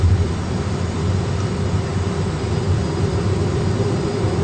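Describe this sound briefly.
Steady low rumble of airflow and engines on an Airbus A320 flight deck on approach, with the landing gear extending.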